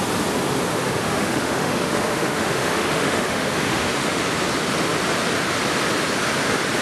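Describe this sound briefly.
Ocean surf.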